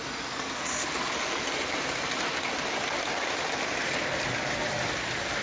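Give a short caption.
Rivarossi model Mallet 0-4-4-0 locomotive running on its track at full speed.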